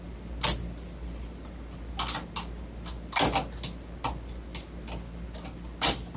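Scattered faint clicks and taps, about ten spread unevenly over several seconds, from hands working the needles of a flatbed knitting machine.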